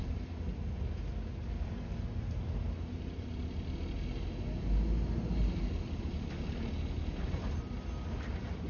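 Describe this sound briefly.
Stagecoach London bus 36695's engine and air compressor running under way.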